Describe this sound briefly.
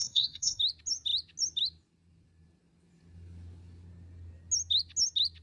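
Cinereous tit singing.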